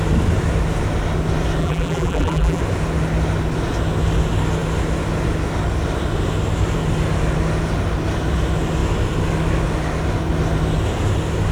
Soundscapes > Urban
The distant, monotonous humming of wind turbines on a cold day, near Vitteaux. Far away a tractor. 2 x EM272 mics